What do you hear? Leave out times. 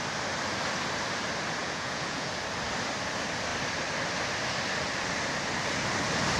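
Rough sea surf washing and breaking over rocks at the foot of a cliff.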